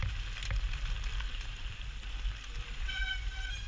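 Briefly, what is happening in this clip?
Mountain bike descending fast over rough gravel in a pack of riders: wind buffeting the action camera's microphone, with tyre noise and a steady run of knocks and rattles from the bike.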